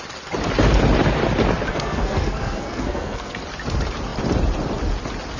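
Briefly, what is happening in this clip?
Steady rain falling, with scattered individual drops ticking.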